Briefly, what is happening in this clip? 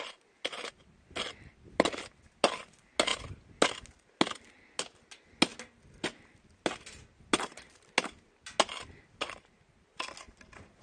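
Rock hammer striking and breaking up bedrock.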